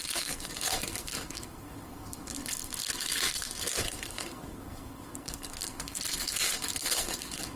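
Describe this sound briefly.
Foil trading-card packs being torn open one after another.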